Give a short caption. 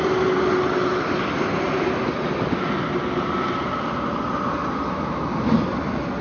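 Heavy trucks and traffic passing on a highway, with a siren-like wailing tone over the engine and tyre noise.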